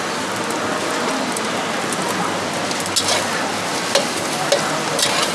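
Egg frying in hot oil in a steel wok, a steady sizzle. A metal spatula strikes the wok four times in the second half, with sharp clanks.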